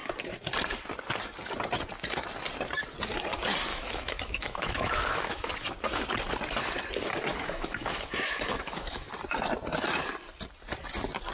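Crampon points clacking and scraping on rock as climbers step up a boulder ridge: an irregular run of sharp clicks over a low rumble.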